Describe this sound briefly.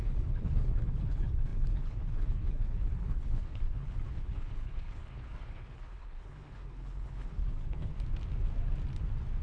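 Car driving on wet city streets in the rain, heard from inside the cabin: a steady low rumble of engine and tyres with faint scattered clicks.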